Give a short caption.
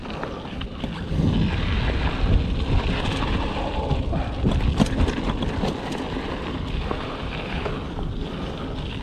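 Wind buffeting a GoPro's microphone as a Giant Talon mountain bike rolls along dry dirt singletrack, with tyre noise and scattered sharp knocks and rattles from the bike over bumps.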